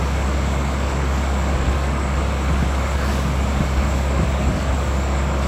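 Steady low background hum with a faint even hiss, unbroken and unchanging.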